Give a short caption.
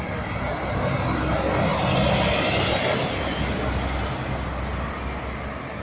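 A bus driving past on the road.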